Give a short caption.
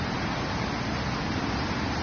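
Steady outdoor background noise.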